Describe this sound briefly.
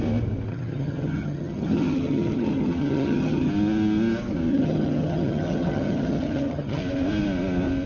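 Kawasaki KMX125's single-cylinder two-stroke engine, fitted with a V-Force 3 reed valve, running under way with the revs rising and falling with the throttle. The revs drop briefly a few times.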